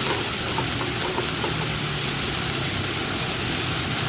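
Marinated lamb sizzling and frying in a hot pan over a portable gas stove: a steady, even hiss, with a faint low hum underneath.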